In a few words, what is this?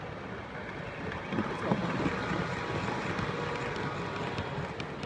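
model train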